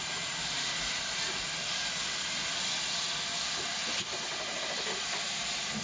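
Steam locomotive 6023 King Edward II, a GWR King class 4-6-0, hissing steadily as steam blows from its open cylinder drain cocks while it moves slowly forward.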